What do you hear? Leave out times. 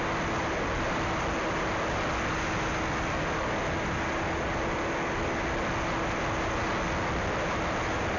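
Bixler 2 RC foam plane in flight, heard from its onboard camera: heavy wind rush over the microphone, with the steady hum of its brushless motor and propeller.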